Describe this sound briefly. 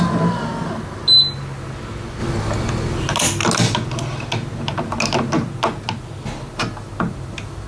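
Badminton racket string being woven by hand through the cross strings: irregular clicks and taps, with a few short squeaky rubs of string drawn through the string bed.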